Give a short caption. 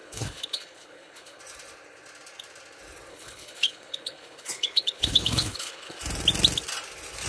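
Caged European goldfinches giving short, high chirping calls in small clusters.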